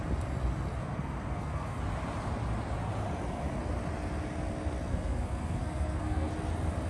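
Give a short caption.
City road traffic: cars and vans driving past with steady tyre and engine noise.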